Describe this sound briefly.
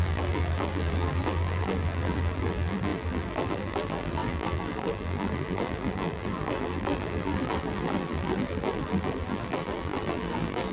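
Indian Railways diesel locomotive passing, its engine drone low and steady.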